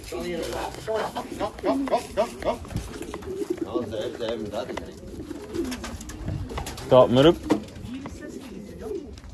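Domestic racing pigeons cooing in their lofts: many short, overlapping coos throughout, with one louder burst about seven seconds in.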